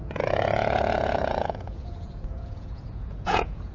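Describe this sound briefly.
Swans calling.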